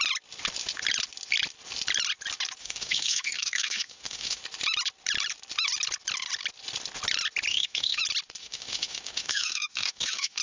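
Small dog snuffling and sniffing at ping pong balls in a cardboard egg tray, with a run of weird high squeaky noises over and over.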